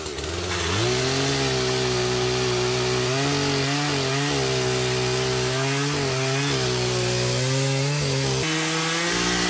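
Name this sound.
chainsaw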